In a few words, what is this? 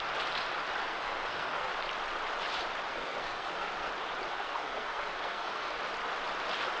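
stream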